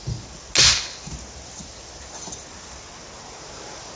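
Chopping blows on a thin standing dead tree trunk: a dull knock, then one sharp, loud crack under a second in.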